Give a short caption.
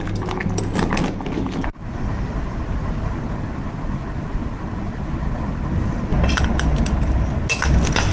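Curry bubbling in a metal pot, with a steel ladle clinking and scraping against the pot's side.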